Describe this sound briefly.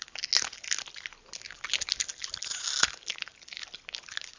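An Italian greyhound crunching and chewing a piece of popcorn.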